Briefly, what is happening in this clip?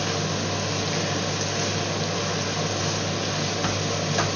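Minced meat and rice frying in a non-stick pan, a steady sizzle, with a wooden spatula stirring and now and then lightly scraping or tapping the pan, over a steady low hum.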